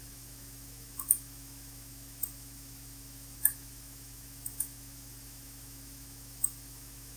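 Computer mouse button clicking faintly, single clicks about once a second with one quick double click, over a steady low electrical hum.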